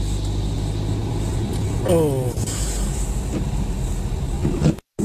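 Steady low drone of car engine and tyre noise heard inside the cabin while driving, with a short voice sound about one and a half seconds in. The sound cuts out suddenly for a moment just after five seconds.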